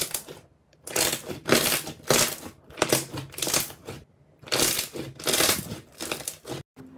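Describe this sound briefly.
Hands squeezing and kneading slime, making wet crackling and popping clicks. The first part is a clear speckled slime.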